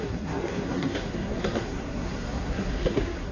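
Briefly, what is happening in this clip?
Freight train cars (autoracks and loaded flatcars) rolling past close by: a steady rumble of steel wheels on rail with frequent irregular clacks.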